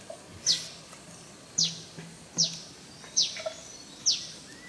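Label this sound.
machete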